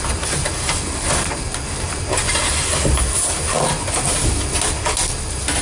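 Small screwdriver taking the bottom-case screws out of a MacBook Pro: faint scraping and scattered light clicks of metal on metal, with a few sharper clicks in the second half.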